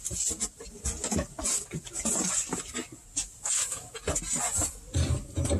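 Vinyl record sleeves being lifted out of a cardboard box and handled: irregular soft rustles, scrapes and light taps of card and shrink-wrap.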